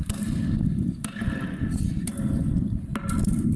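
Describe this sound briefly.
Mallet blows smashing metal-framed eyeglasses on a concrete floor: a series of sharp knocks and clicks as the lenses crack and the frame breaks. A steady low rumble runs underneath the knocks.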